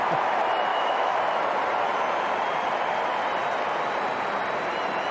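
Stadium crowd cheering and applauding a goal, a steady roar with some whistling in it. A low thump comes just before it cuts off suddenly near the end.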